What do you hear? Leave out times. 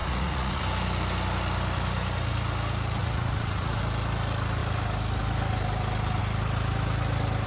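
John Deere 5310 tractor's three-cylinder diesel engine running steadily as the tractor drives with its reversible plough lifted out of the ground.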